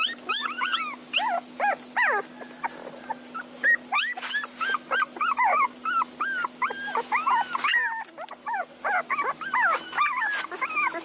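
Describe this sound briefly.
A litter of young puppies whimpering and crying in short, high squeaky calls, the distress crying of puppies wanting their mother.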